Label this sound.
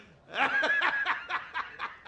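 laughter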